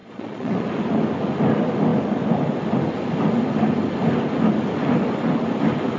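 Steam locomotive running, heard as a steady, dense rushing rumble that swells up over the first second.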